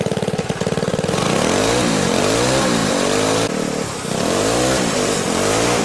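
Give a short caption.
Small gas-engine drift kart engines running hard through laps, revving up and down over and over as the karts drift.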